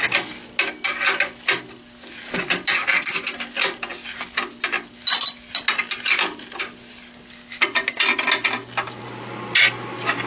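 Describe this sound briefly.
Sharp clinks and knocks of steel parts being handled on a metal lathe.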